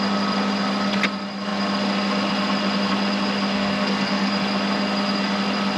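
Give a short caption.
Metal lathe running steadily with a constant hum, spindle and chuck spinning while it takes a light finishing pass on a soft metal bar held between chuck and live center.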